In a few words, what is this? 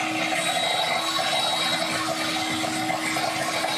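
table saw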